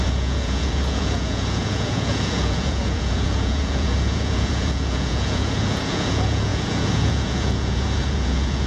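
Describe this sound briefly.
Passenger excursion boat under way at cruising speed: a steady low engine rumble under the constant rush of its churning wake.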